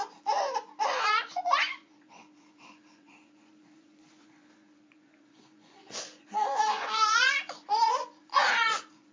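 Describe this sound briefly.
A baby laughing in short bursts of high giggles and squeals as his belly is tickled.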